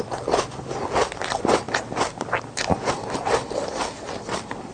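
Ice cubes being crunched between the teeth: irregular, sharp crunching cracks several times a second, close-miked.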